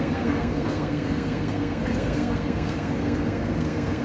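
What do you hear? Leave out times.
Steady hum of a red double-decker passenger train standing at the station, running while stationary, with a constant low drone and no change in pitch.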